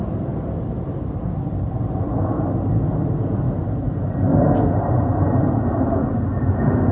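Jet airliner flying over: a steady low rumble that grows louder and fuller about four seconds in.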